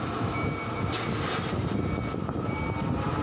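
Tower crane running as heard inside the operator's cab as it slews: a steady loud rumble with a thin electric-motor whine, and a second whine rising in pitch near the end.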